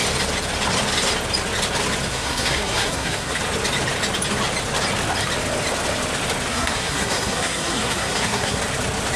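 Tour tram driving along a dirt road, heard from on board: its engine runs steadily under a constant rattle and clatter of the car.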